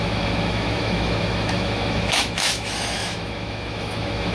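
Two short bursts of a cordless power tool spinning bolts on the valve body of a Ford 10R80 ten-speed automatic transmission, a little over two seconds in, over a steady low hum.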